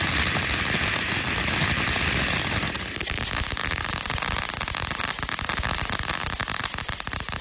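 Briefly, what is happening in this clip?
Small fireworks going off in a fast, continuous crackle of pops.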